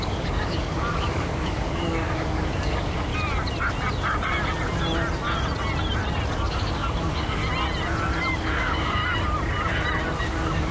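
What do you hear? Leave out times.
Wadden Sea mudflat soundscape: geese honking and other birds calling over a low steady background.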